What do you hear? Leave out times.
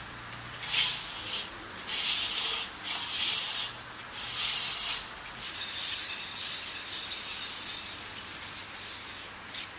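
A mason's hand tools scraping and rubbing over wet cement plaster.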